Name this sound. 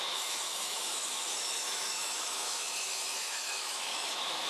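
table saw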